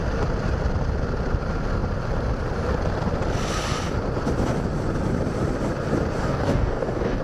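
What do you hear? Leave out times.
Suzuki Gixxer motorcycle's single-cylinder engine running at low speed with a fine regular pulse.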